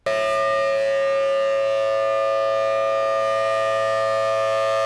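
Outdoor tornado warning siren sounding a steady, unwavering tone made of several pitches at once. It starts abruptly about a quarter second in, at full loudness, with no wind-up.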